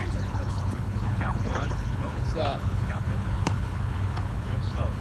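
Distant voices of children and adults calling across a baseball field. A few sharp knocks come through: one at the start, one near the middle and one near the end. A steady low rumble runs beneath.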